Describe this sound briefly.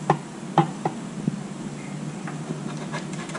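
Clicks and knocks from handling at an open rear axle differential.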